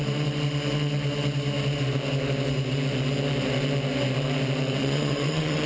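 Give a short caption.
Multirotor drone's brushless motors and propellers buzzing in flight, heard up close from a camera on the frame: a loud, steady drone with a strong low hum and overtones that waver slightly in pitch as the motors adjust their speed.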